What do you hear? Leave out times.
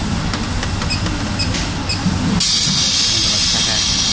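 Compressed gas hissing out of a filter housing's test line.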